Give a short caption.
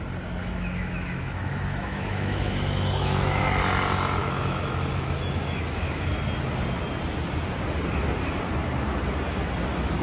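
Street traffic.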